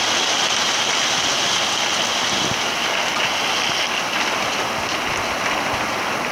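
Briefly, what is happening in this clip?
Small hail falling on a concrete patio.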